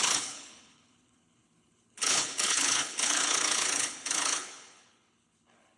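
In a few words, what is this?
impact driver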